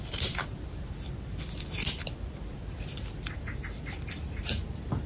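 Small, very sharp scissors cutting through yarn loops wound on a pompom fork: three sharp snips at uneven intervals, with a few fainter clicks between them.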